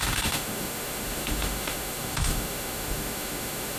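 Computer keyboard typing: a quick run of key presses in the first half-second, a few faint taps, then one louder click a little past the middle.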